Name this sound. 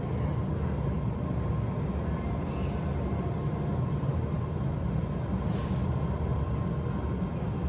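subway train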